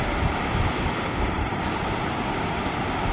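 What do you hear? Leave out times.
Steady rush of water from a small rocky waterfall.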